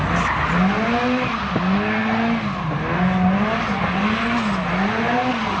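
Car engine revving up and down about once a second while the rear tyres spin and squeal in a drift.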